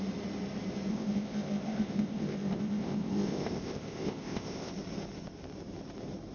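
Cabin noise of a Boeing 757 taxiing at low power, heard from a window seat: a steady hum of the jet engines under a broad hiss, easing slightly later on.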